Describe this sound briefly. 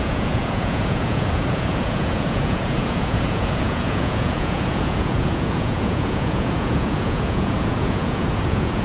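Steady rush of river water spilling over a rocky cascade.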